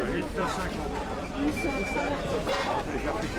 Soundscapes > Urban
250501 104438 FR Downtown market
Downtown market. (take 2) Here we are in an outdoor market located in Nanterre downtown (suburbs of Paris, France). One can hear the atmosphere of the market, with vendors promoting and selling their products (they’re mostly talking in French, but also in their own languages as some of them are from North-African countries), while customers are chatting and buying. In the background, usual noise from market, and almost no noise from the surrounding streets, as the recording has been made during Labour Day. Recorded in May 2025 with a Zoom H5studio (built-in XY microphones). Fade in/out applied in Audacity.
ambience, atmosphere, busy, buyers, buying, chatting, city, crowd, customers, downtown, field-recording, France, French, general-noise, lively, market, Nanterre, outdoor, people, sellers, selling, shouting, soundscape, suburban, talking, town, ubbub, vendors, voices, walla